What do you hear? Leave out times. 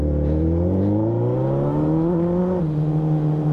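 Suzuki Hayabusa's inline-four engine accelerating hard.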